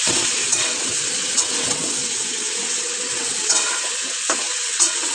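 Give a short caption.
Pumpkin and potato pieces sizzling in oil in a metal kadai as a steel spatula stirs them.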